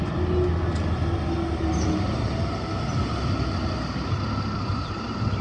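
City route bus engine running with a steady low drone as the bus drives past close by and pulls away along the street.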